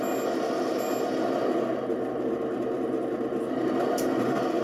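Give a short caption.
Simulated truck engine sound from a G.T.Power sound and light pro module, played through the RC truck's small loudspeaker while the wheels are driven from the transmitter. It runs steadily.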